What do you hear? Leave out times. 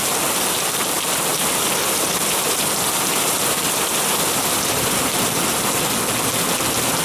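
Heavy rain falling steadily: an even hiss of many drops splashing on wet surfaces.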